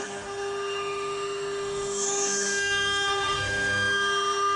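CNC milling machine cutting under flood coolant: a steady, high machining whine from the spindle and end mill, with a burst of hiss about two seconds in.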